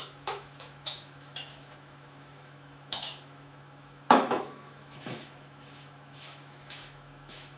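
Kitchenware clinking and knocking: a few light knocks, then two louder clinks a little after two and a half and three and a half seconds in, the second ringing briefly, as a small glass bowl with a spoon in it is handled. A few fainter knocks follow.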